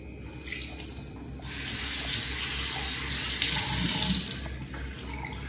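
Kitchen tap running into the sink as hands are rinsed under the stream. The water starts a little under two seconds in and stops about five seconds in, after a few light clicks near the start.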